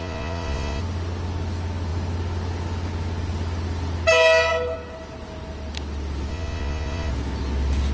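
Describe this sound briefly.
Two KiwiRail DL class diesel-electric locomotives hauling a freight train.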